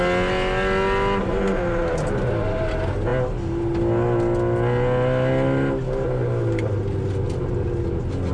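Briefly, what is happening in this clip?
Car engine heard from inside the cabin on a track lap.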